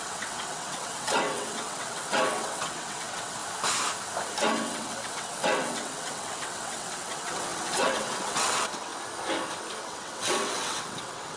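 USATC S160 2-8-0 steam locomotive standing in steam, hissing steadily, with short louder bursts about once a second at uneven intervals.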